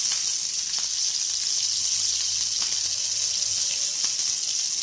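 Hot oil sizzling steadily in a kadai with asafoetida, cumin seed, mustard seed and green chili frying in it, with a few faint pops: the tempering stage of the cauliflower stuffing.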